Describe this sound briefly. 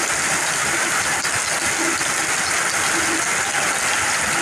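Rain falling on bare ground: a steady hiss with scattered ticks of single drops.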